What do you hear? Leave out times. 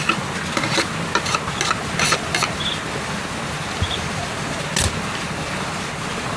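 Large kitchen knife chopping green chillies on a wooden cutting board.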